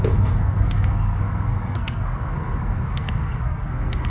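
Steady low outdoor background rumble with a few faint clicks and a brief high chirp near the end.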